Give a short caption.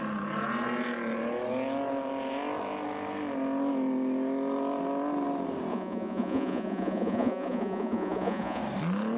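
Several speedcar engines revving together as a pack of speedcars races on a dirt track, their pitches rising and falling against one another.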